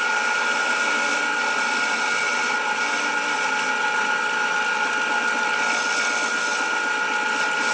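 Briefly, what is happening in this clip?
Grizzly variable-speed wood lathe running with a steady whine while a turning tool cuts a spinning aromatic cedar bowl blank, with the hiss and scrape of shavings coming off.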